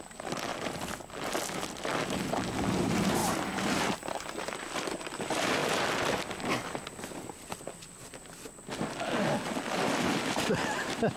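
Large paper sacks of deer corn rustling and crinkling while a man carries three of them, one held in his teeth, with footsteps through grass. Muffled voice sounds from the man come in near the end.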